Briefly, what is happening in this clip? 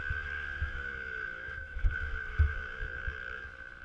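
65cc two-stroke motocross bike engine heard from an onboard camera, revving up and dropping off again and again as the rider throttles through corners and over jumps. Heavy rumble and occasional knocks from wind and bumps on the mount lie under it.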